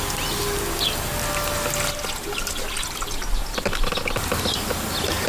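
Distilled rinse water pouring and trickling out of a plastic coolant reservoir into a drain pan, with a light knock about three and a half seconds in.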